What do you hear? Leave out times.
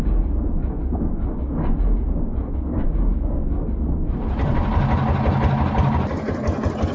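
Small boat's engine running steadily at trolling speed.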